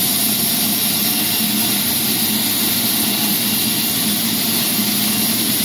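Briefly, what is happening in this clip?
Horizontal band sawmill cutting lengthwise through a log as the carriage feeds it past the blade: a loud, steady whirring noise from the blade and machinery.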